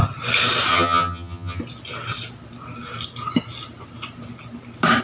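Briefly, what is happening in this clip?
A person eating pancit canton noodles close to the microphone.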